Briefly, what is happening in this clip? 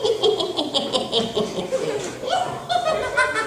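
Witch's cackling laughter: several drawn-out peals of rapid 'ha-ha-ha', each falling in pitch.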